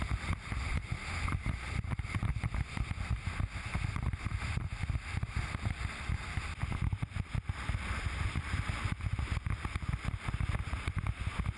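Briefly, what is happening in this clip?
Wind buffeting the microphone over the rush and hiss of water as a Fanatic Falcon 104 windsurf board planes at speed.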